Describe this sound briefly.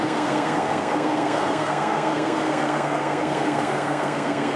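Seibu 6000 series electric train passing through a station at speed without stopping.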